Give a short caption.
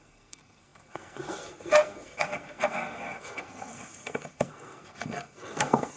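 Small clicks, taps and scrapes of fine metal tweezers and a plastic model kit being handled on a cutting mat.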